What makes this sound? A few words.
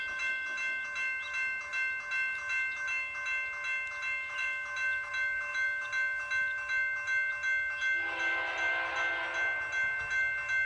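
train horn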